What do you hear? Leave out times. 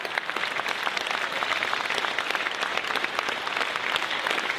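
A large indoor audience applauding steadily.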